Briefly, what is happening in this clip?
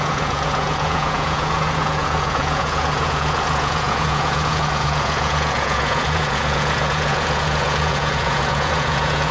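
BMW E30's M20 straight-six engine, fitted with individual throttle bodies and open velocity stacks, idling steadily.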